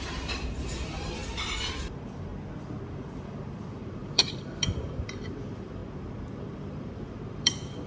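A metal spoon clinking against a ceramic plate as it cuts into a piece of kunafa. One sharp clink comes about four seconds in, a quick pair and a lighter tick follow just after, and another sharp clink comes near the end.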